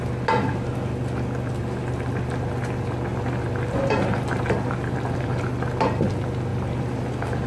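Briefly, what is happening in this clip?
Cream sauce bubbling in a stainless-steel saucepan as it boils down to reduce, stirred with a wooden spoon that knocks against the pot now and then. A steady low hum runs underneath.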